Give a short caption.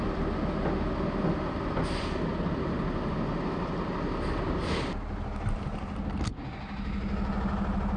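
Flatbed (rollback) tow truck running its bed hydraulics, the engine held at a raised, steady hum while the deck is tilted and slid back for loading.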